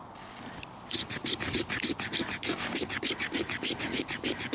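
Solognac Sika 100 stainless knife scraping down a stick of fatwood in quick, short, even strokes, about five a second, starting about half a second in, shaving fine fatwood scrapings onto birch bark.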